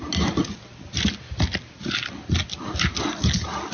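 A kitchen utensil knocking and scraping against a bowl as guacamole is mixed: an irregular run of light knocks, roughly three a second.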